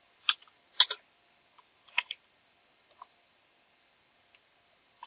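Computer keyboard keys being tapped: a handful of faint, separate clicks at irregular intervals as a command is typed.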